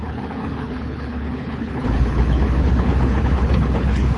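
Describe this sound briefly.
Shantui crawler bulldozer's diesel engine running hard, with a few sharp knocks.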